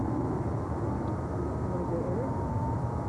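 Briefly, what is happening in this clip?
Steady low rumble of distant engine noise with a thin, wavering high whine running through it.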